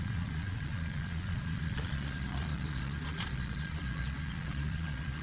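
A steady low engine rumble with a faint, steady high whine over it, and a couple of light clicks around the middle.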